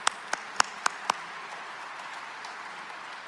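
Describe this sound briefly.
Audience applause in a large hall, slowly dying away.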